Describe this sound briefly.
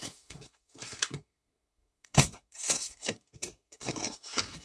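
Hands handling a cardboard LEGO set box: irregular rubbing, scraping and knocks against the cardboard, broken by short silent gaps.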